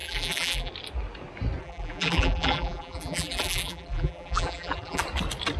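Irregular clicks, knocks and light water splashing as a hooked peacock bass (tucunaré) is brought to a kayak and handled.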